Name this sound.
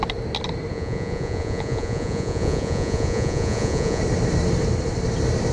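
mechanical hum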